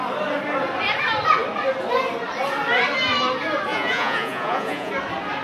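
Children's voices and chatter in a large, echoing hall.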